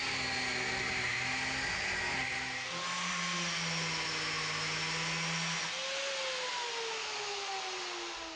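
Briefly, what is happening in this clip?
Angle grinder with a thin cutting disc cutting through a fibre-cement floor sheet: a loud, steady grinding with a motor whine that dips and recovers as the disc bites into the sheet.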